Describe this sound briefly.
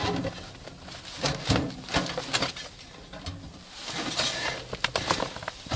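Irregular rustling, light clicks and knocks of gear being handled in a soft bag, coming and going in short bursts of activity.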